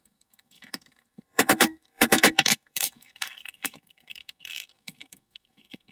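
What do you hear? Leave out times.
Leatherworking tools and metal buckle and rivet hardware clinking and tapping on a stone worktop.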